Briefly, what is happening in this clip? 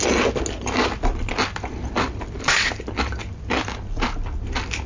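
Close-miked eating.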